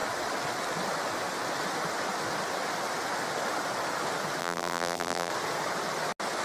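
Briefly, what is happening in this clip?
Steady rushing of falling water from a waterfall.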